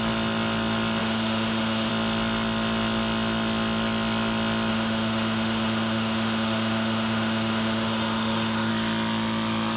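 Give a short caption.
Tuxing high-pressure PCP air compressor running steadily, a constant mechanical hum.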